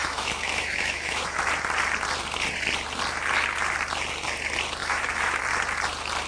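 Audience applauding steadily in a theatre hall, with a steady low electrical hum underneath.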